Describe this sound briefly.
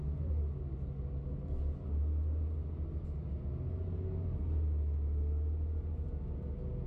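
Cabin of a 2012 New Flyer D40LFR city bus under way: the Cummins ISL9 inline-six diesel and Allison transmission give a low drone whose pitch rises and falls as the bus changes speed.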